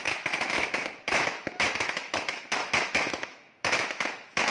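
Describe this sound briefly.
A 2000-shot Cock Brand firecracker string (ladi) going off.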